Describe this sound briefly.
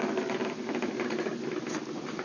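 Plastic ball rolling around the circular track of a cat scratcher toy.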